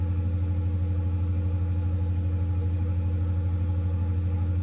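Large natural-gas generator engine running steadily under a 200 kW load: a deep, even drone with a fast, regular pulse.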